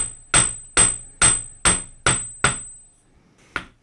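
Flat face of a steel hammer striking a copper bar on a steel block: a steady run of eight solid blows, a little over two a second, each with a bright metallic ring. After a short pause come two lighter blows near the end, the softer blows used further up the length of the rod.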